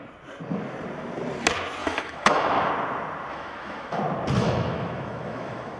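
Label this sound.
skateboard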